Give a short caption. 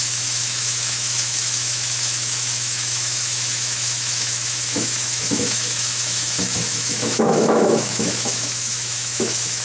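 Seasoned pork shoulder slices with onion, carrots and garlic sizzling steadily in a frying pan.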